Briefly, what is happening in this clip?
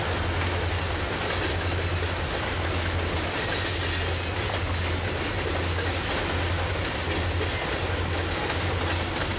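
Loaded covered hopper cars of a freight train rolling steadily past, with a continuous heavy rumble of steel wheels on rail and a deep low drone. Brief high wheel squeals break through now and then.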